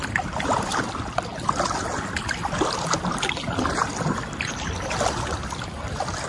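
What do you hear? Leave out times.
Kayak paddle strokes through calm water.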